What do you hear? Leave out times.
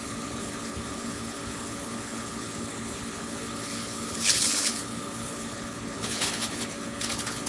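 Handheld laser rust-cleaning gun working on a rusty steel grate.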